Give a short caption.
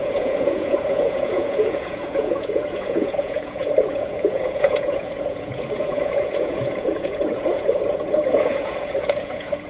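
Muffled underwater churning and splashing of pool water stirred by swimmers kicking with fins and diving, heard through an underwater camera, rising and falling in strength with a few faint clicks.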